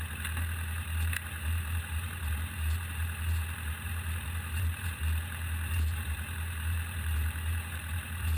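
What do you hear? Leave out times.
A few knocks and rustles.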